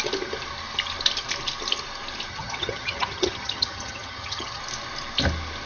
Paris soundwalks in the time of COVID-19 - Thursday night soundwalk in Paris in the time of COVID19: Soundwalk
Thursday, October 15th 2020: Paris is scarlett zone fore COVID-19 pandemic.
Walking from Conservatoire Supérieure de Musique et de Danse de Paris to Gare du Nord to airbnb flat. Wednesday evening was announced the COVID-19 curfew (9 p.m.- 6 a.m.) starting form Saturday October 17 at midnight. This is -3 night before.
Start at 10:07 p.m. end at 10:42 p.m. duration 35’23”
As binaural recording is suggested headphones listening.
Both paths are associated with synchronized GPS track recorded in the (kmz, kml, gpx) files downloadable here:
For same set of recordings go to: